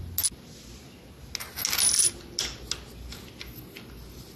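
Light metallic clinks and clicks as a washer and nut are fitted by hand onto the centrifugal oil filter's shaft on a motorcycle crankshaft: a couple of clicks about half a second in, a cluster of clinks around one and a half to two and a half seconds in with one sharp click, then faint ticks.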